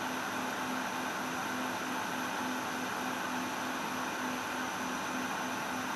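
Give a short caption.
Industrial machine running steadily: an even mechanical noise with a low hum that pulses in a fast, regular rhythm.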